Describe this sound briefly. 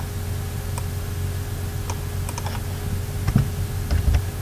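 Computer keyboard keys and mouse clicks: scattered single taps.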